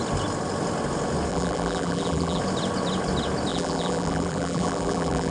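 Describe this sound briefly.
Isuzu aerial work platform truck's engine running steadily while its hydraulic boom raises the work platform.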